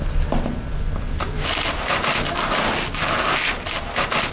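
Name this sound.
rustling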